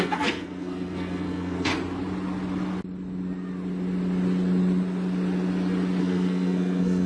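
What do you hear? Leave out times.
Komatsu PC200-8 excavator's diesel engine running steadily while the machine tracks along a truck's deck.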